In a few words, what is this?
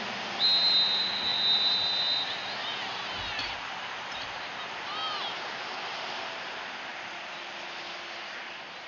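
whistle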